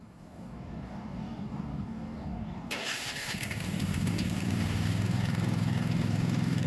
Soundscapes > Urban
Field Recording of a small Honda Engine trying to start.
Engine, Engine-starting, Field-recording, Small-engine